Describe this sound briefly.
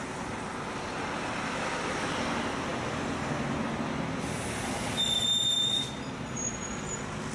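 Tram running with a low rumble, a short high beep.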